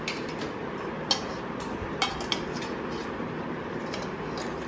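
A metal spoon clinking lightly against a steel plate several times while someone eats, over steady background noise.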